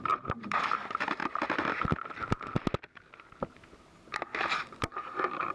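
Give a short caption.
Sheets of paper rustling and being shuffled close to a pulpit microphone, with sharp clicks and knocks scattered through as they are handled on the lectern.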